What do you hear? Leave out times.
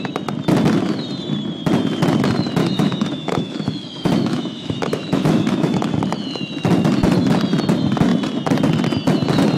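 Set-piece fireworks firing continuously.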